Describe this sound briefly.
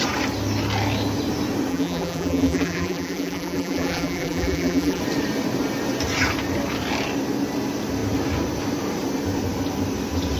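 Hot oil sizzling and bubbling as battered chicken chops deep-fry in a large karahi, over a steady low rumble, with a few short scrapes of a metal skimmer against the pan.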